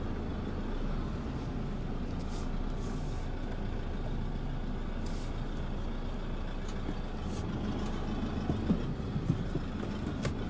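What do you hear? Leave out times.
Car engine and road noise at low speed, heard from inside the cabin as a steady low rumble.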